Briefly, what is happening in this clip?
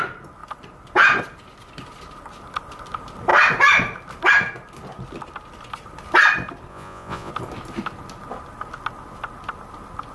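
Maltese puppy barking.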